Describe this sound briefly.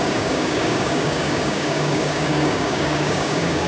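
Steady roar of glassworking gas burners and blowers, with a low hum underneath that wavers slightly.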